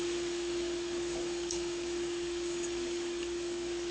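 A steady single pure tone held at one pitch, with one small click about one and a half seconds in.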